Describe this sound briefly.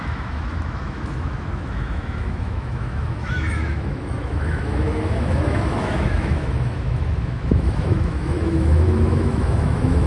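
City street ambience.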